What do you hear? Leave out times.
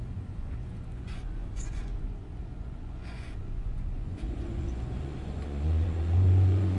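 Bus engine and tyre noise heard from inside the passenger cabin while driving on a highway.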